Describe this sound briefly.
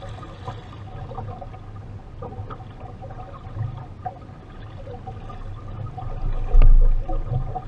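Water sloshing and splashing along the hull of a small homemade wooden sailing dinghy under way.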